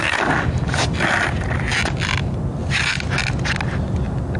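Skateboard wheels rolling on asphalt with a steady low rumble, broken by about four short scrapes.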